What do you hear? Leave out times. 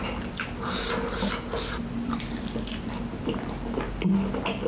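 A person chewing and smacking through hand-fed mouthfuls of rice, noodles and meat: a dense, irregular stream of short clicks and smacks.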